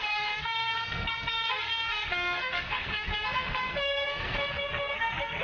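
A tour coach's multi-tone 'telolet' horn plays a quick tune, its notes stepping up and down every fraction of a second. Vehicle noise runs underneath.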